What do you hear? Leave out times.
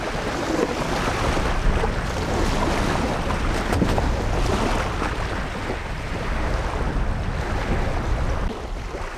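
Wind-driven small waves washing onto a loch's shingle shore, with wind gusting across the microphone in a low rumble; the wash swells and eases.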